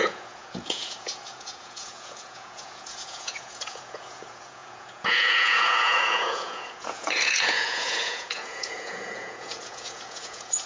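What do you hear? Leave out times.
Small clicks and rustles of gloved hands fitting the switch rod and wiring onto a Zoeller sump pump.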